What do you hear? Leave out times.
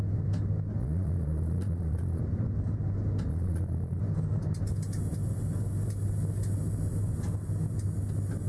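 Train running along the line, heard inside the locomotive's cab: a loud, steady low hum from the locomotive with rumbling wheel and rail noise and scattered sharp clicks.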